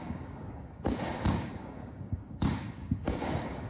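Aerial fireworks going off: a string of sharp bangs, two close together about a second in and two more in the second half, each followed by a fading tail.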